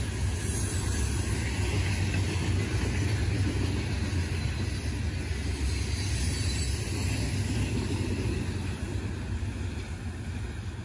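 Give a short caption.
Open and covered hopper cars of a Florida East Coast Railway freight train rolling past: a steady low rumble of steel wheels on rail.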